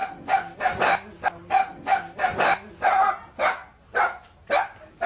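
A dog barking in a rapid, even series, about three barks a second.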